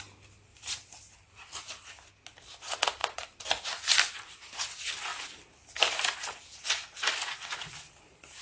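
Paper pages and cardstock inserts of a handmade junk journal being turned and handled: a run of soft rustles and crinkles, a few louder than the rest.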